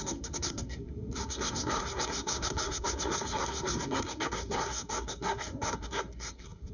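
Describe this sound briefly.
Felt-tip marker scratching on paper in quick, repeated back-and-forth coloring strokes, with a couple of brief pauses.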